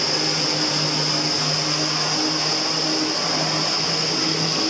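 Jet-Lev water jetpack in flight: the engine of its hose-tethered pump unit drones steadily under a constant rush of high-pressure water jets spraying from the pack.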